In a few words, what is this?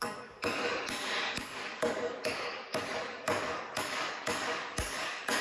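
hammer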